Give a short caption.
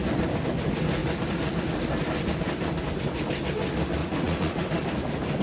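Freight cars of a Canadian National train rolling past close by: a steady rumble of steel wheels on rail with continuous clatter as the wheels pound across the diamond crossing.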